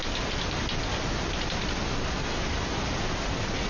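Steady background hiss with a few faint, short clicks in the first two seconds, from a computer being operated with keyboard and mouse.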